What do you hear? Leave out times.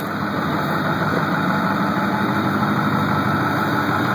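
Ford F-250 Super Duty's Power Stroke V8 turbo-diesel idling steadily, heard through its dual-tip exhaust.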